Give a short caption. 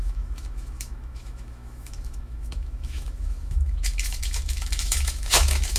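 A Topps Chrome trading-card pack's wrapper being torn open and crinkled.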